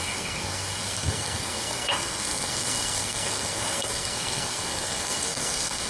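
Burgers and brats sizzling faintly over hot coals on a charcoal kettle grill, with a single sharp click about one and a half seconds in.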